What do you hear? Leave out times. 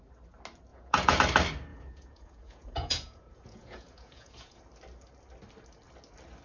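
A metal ladle clinking and scraping in a stainless steel pot of chili as it is scooped out.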